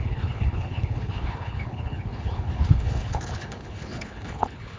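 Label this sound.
motorcycle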